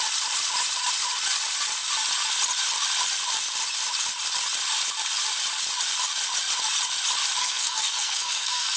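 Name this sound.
wood whittling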